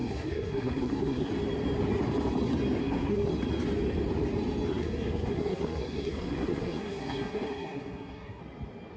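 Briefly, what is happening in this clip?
Tank cars of a freight train rolling past close by.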